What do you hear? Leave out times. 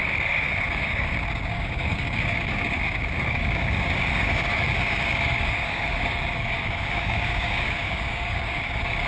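Subaru driving along a paved road, heard from a camera mounted on the outside of the car: steady wind rush over the camera with engine and tyre noise.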